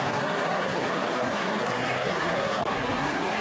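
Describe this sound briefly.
A rocky mountain stream rushing over stones in small rapids, a steady rush of water.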